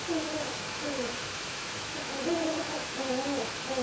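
Poultry giving soft, low, short calls, several falling in pitch, with a few overlapping notes and the loudest ones about halfway through.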